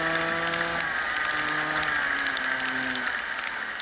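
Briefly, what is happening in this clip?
Go-kart engine at racing speed, heard onboard: after several short revs.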